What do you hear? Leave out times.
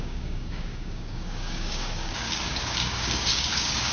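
Water spraying from an outdoor coin-operated shower head onto a person and the tiled floor, as a steady rushing hiss.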